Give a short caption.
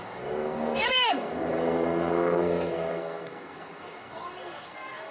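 Scattered distant shouts from players and spectators across an outdoor soccer field.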